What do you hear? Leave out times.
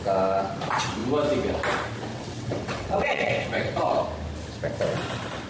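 Table tennis rallies: the ball clicks sharply off the paddles and bounces on the table in quick runs of hits.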